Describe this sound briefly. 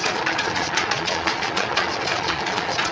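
Sardar 32-bar oil expeller running steadily under load, pressing oilseed, with a dense, rapid mechanical clatter of fast even ticks over a steady hum.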